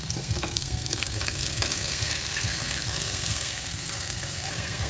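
Shallots frying in hot oil in a pan, a steady sizzle with a few light clicks near the start, over a low steady hum.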